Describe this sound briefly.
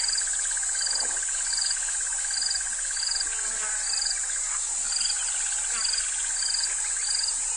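Bush ambience.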